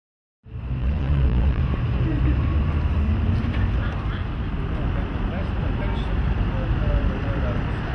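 Street ambience with steady road traffic noise and a low rumble, starting suddenly about half a second in after silence.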